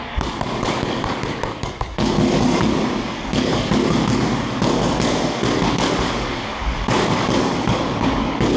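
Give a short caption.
Boxing gloves smacking into focus mitts in rapid flurries: runs of sharp smacks in quick succession, broken by short pauses between combinations.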